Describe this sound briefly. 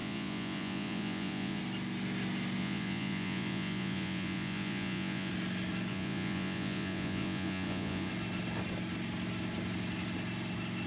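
320 cubic-inch Buick straight-eight engine of a land-speed lakester idling steadily.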